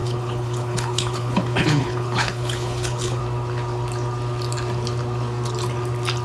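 Mouth sounds of eating fried chicken and spaghetti: chewing, small bites and crunches, and scattered wet clicks, over a steady low electrical hum.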